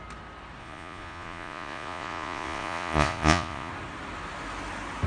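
Street traffic noise swelling as a vehicle passes. It is cut by two pairs of sharp thumps about two seconds apart, each pair a quick double knock, like wheels striking a bump or joint in the road.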